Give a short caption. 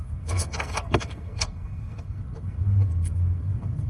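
Ratchet and 15 mm socket on a serpentine belt tensioner pulley bolt, fitted and turned to slacken the belt.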